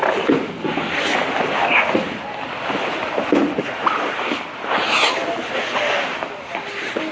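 Two grapplers in jiu-jitsu gis rolling and scrambling on foam mats: fabric rustling and scuffing, with two sharp thumps, one about half a second in and one about three and a half seconds in.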